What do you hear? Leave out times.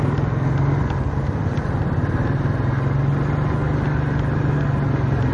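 Small motorcycle engine running steadily at low road speed, heard from the rider's seat.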